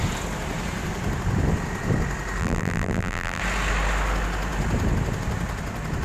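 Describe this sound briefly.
Komatsu PC78US excavator's diesel engine idling steadily while a hydraulic breaker is fitted to the arm.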